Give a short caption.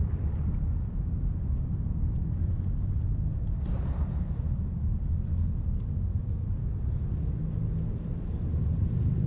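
Urban street ambience: a steady low rumble of road traffic.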